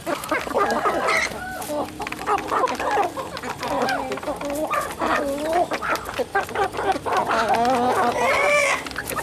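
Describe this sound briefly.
A flock of chickens and roosters clucking continuously with overlapping calls.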